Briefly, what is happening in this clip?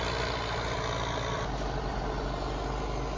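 Diesel engine of an old Caterpillar wheel loader running steadily while the machine sits stuck in deep mud.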